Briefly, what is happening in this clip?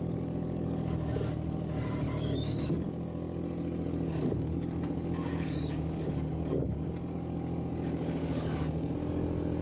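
Kubota KX41-3V mini excavator's diesel engine running under load.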